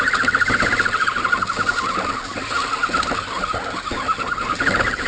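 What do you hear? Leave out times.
Electric motor and gear train of an Axial radio-controlled scale crawler whining steadily as it drives through shallow water and wet leaves, with rough splashing and scraping underneath.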